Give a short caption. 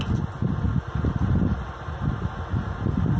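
Close-miked eating of crab meat: wet chewing and lip-smacking, with many short, sharp clicks and smacks scattered through it over a constant low rumble.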